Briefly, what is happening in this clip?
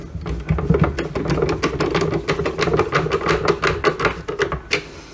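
Screws being driven into the plastic housing of a Milwaukee M18CV hand vacuum with a hand screwdriver: two long runs of fast clicking.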